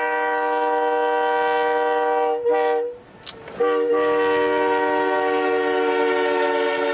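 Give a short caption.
Locomotive air horn sounding two long blasts, a steady chord of several notes with a short break between them, from a train plowing through deep snow. A low rumble of the running train comes before the horn.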